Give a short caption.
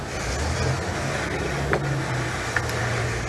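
Household clothes iron sliding and rubbing along iron-on wood edge banding on a plywood panel, over a steady low hum.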